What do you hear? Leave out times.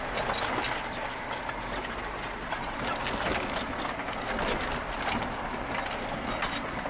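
Jeep cabin noise while driving slowly on a rough gravel road: a steady rumble of tyres and vehicle with irregular knocks and rattles as it goes over bumps.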